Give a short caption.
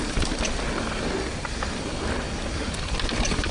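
Mountain bike descending at speed on a downhill run: wind buffeting the microphone as a low rumble, with tyre noise and many scattered rattles and knocks from the bike over rough ground.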